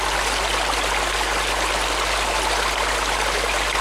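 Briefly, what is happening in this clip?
Small rocky forest stream trickling and splashing over stones, a steady even rush of water.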